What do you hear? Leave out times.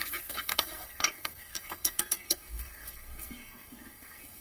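A metal spoon stirring and clinking against a cooking pot.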